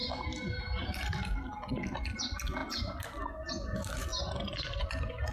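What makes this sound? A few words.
clicks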